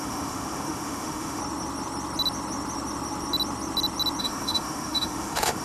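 Canon DSLR's autofocus confirmation beeps, short high beeps heard about seven times in quick succession, then one sharp shutter click near the end. A steady, quiet insect trill runs behind.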